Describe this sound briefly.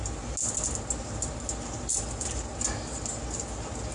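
Papery garlic skins crackling as cloves are peeled by hand: faint, irregular crisp clicks.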